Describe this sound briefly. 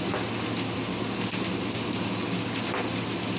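Fried rice sizzling steadily in a wok over a gas flame, with a few sharp taps of a chef's knife against a plastic cutting board as a tomato is sliced.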